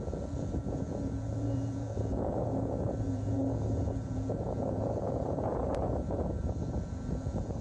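Class 444 Siemens Desiro electric multiple unit standing at the platform, its onboard equipment running with a steady low rumble. A clearer hum of two steady tones comes in from about one and a half to four and a half seconds in, and there is one sharp click about five and a half seconds in.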